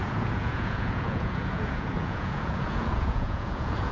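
Steady wind buffeting the microphone, an unbroken rumbling hiss heaviest in the low end.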